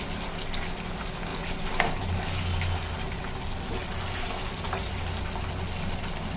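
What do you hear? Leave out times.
Chicken with red masala sizzling in a frying pan as it is stirred with a spoon, with a handful of sharp knocks of the spoon against the pan.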